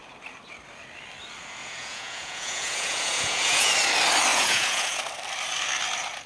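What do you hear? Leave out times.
1/5-scale 4WD electric RC car with a brushless motor, whining high as it drives, the pitch rising and falling over and over as it speeds up and slows down, with the loudness swelling and fading as it comes close and moves off.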